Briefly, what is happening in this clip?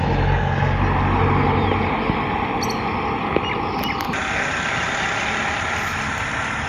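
A motor vehicle passing on the road.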